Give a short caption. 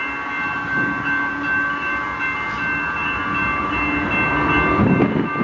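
BNSF freight train approaching on a curve, its wheels giving a steady high-pitched squeal over a rumble that grows louder as the locomotives near.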